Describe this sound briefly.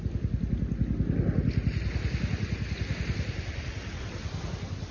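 Gentle surf washing onto a sandy beach, with wind rumbling on the microphone.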